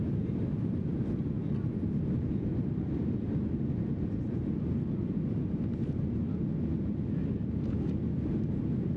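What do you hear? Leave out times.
Cabin noise inside a Boeing 737-800 climbing just after takeoff: the steady low drone of its CFM56-7B jet engines, even and unbroken.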